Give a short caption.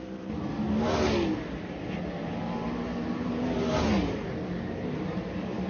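410 sprint cars on hot laps, their methanol V8 engines running hard at high revs.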